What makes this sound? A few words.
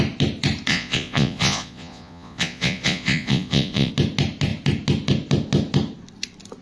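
rock chipping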